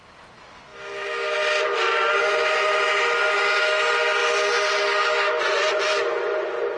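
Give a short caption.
Whistle of the 1905 Shay No. 5 geared steam locomotive blowing one long, steady chord of several tones.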